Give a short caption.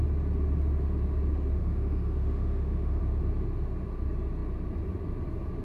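Road noise inside a moving car's cabin.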